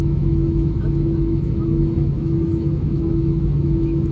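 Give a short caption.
Airliner cabin with the engines running: a steady low rumble and drone.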